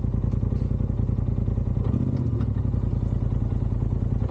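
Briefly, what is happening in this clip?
Side-by-side UTV engine running under varying throttle, its pitch rising and falling as the throttle is worked.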